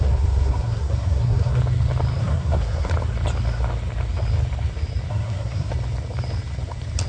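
Pot of dal dhokli simmering on a stove: faint bubbling and crackling over a low steady rumble.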